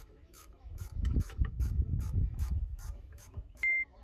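Ratchet wrench clicking, about four clicks a second, as a bolt is turned on an excavator engine, with a brief high squeak near the end.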